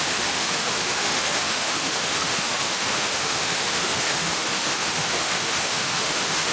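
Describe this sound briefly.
A small, gentle waterfall: water falling and splashing in a steady, unchanging rush with an even hiss.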